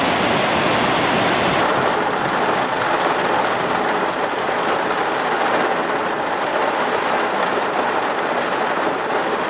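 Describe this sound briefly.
Muddy floodwater rushing down a street in a fast, steady torrent: a continuous rushing noise.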